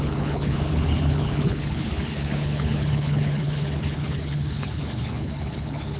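Steady low hum of motor traffic, with a few short high chirps over it.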